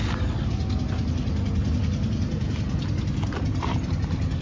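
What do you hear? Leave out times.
A motor vehicle's engine running steadily with a low hum, with a couple of short clicks.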